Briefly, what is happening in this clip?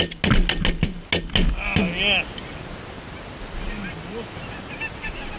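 A flock of geese honking overhead, many birds calling at once.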